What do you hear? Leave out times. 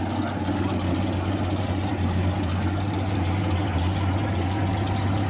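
Drag-race car engines idling, loud and steady with a low rumble; the engine note changes abruptly several times as a different car is heard.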